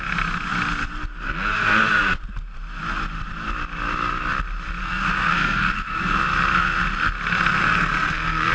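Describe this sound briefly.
Motocross bike engine under race load, heard from a camera on the bike, revving up and down repeatedly as the rider accelerates and backs off through the corners and straights.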